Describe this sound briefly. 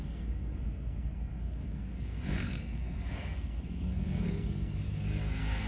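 Steady low road-and-engine rumble heard from inside a moving car.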